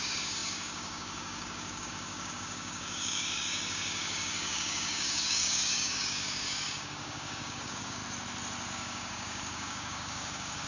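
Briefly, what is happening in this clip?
A steady low engine hum, like a motor idling, runs throughout.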